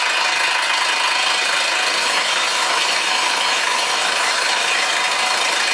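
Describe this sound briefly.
Corded electric impact wrench running a nut down a column anchor bolt.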